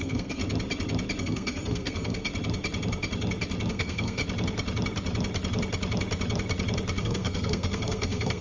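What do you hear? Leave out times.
Live steam Denver & Rio Grande narrow-gauge 2-8-2 locomotive running fast on compressed air, giving a rapid, evenly spaced run of exhaust beats; the even beat shows its piston valves are set square.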